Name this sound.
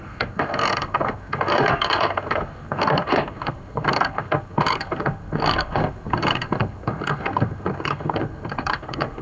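ratchet wrench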